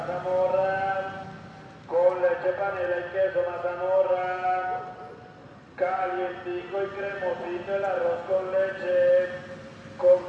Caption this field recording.
The soundscape was recorded in the town of suba at 10 am, in a residential area, it is a place with little traffic, but nevertheless you can hear people, a dog, cars and the man who passes by selling his product.